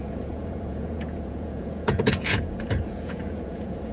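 Steady low hum of a stationary car idling, heard from inside the cabin, with a few short knocks and rustles about two seconds in.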